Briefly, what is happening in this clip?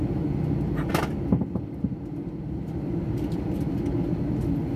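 Airliner cabin noise while taxiing: a steady low engine drone heard from inside the cabin.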